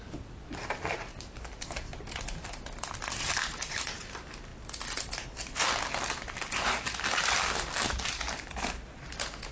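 Foil wrapper of a 2010-11 SP Authentic hockey card pack crinkling and crackling as it is torn open by hand and the cards are pulled out, loudest about five and a half to seven and a half seconds in.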